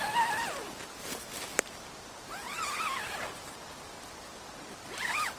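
The zip on the OEX Bobcat 1 tent's outer door being pulled closed in three separate strokes: at the start, about three seconds in and about five seconds in. A single sharp click comes about two seconds in.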